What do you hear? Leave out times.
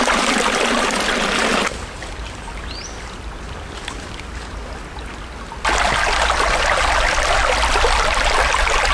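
Small rocky mountain creek running and trickling over stones.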